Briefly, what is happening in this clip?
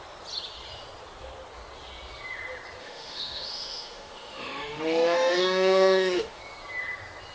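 Cattle mooing.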